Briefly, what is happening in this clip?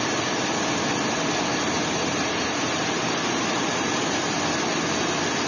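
Large vertical band sawmill running steadily as its blade cuts a wide slab lengthwise from a trembesi (rain tree) log. The noise is loud and unbroken, with a few steady tones over a dense hiss.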